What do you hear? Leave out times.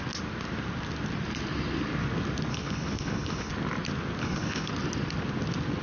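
Wood fire burning down to coals for shashlik, with a low, steady rumble of flames and scattered snaps.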